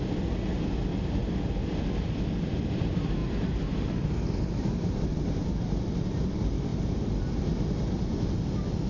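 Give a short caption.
Steady cabin noise of a Boeing 737-300 on approach, heard from a window seat over the wing: its CFM56-3 engines and the rushing airflow make a deep, even roar.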